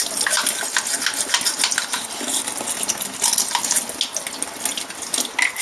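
Hot water running from a kitchen tap and splashing into a stainless steel sink while a toothbrush scrubs grime and limescale off a plastic dishwasher float chamber under the stream: a steady light hiss broken by many short, irregular scratches and ticks.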